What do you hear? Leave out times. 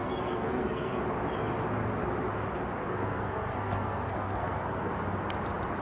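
Steady outdoor rumble of distant engine noise, swelling slightly now and then, with a hum that drifts in pitch and a few faint high chirps.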